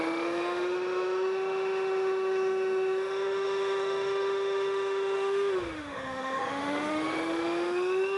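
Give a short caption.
Redmond RV-UR341 cordless stick vacuum switched on.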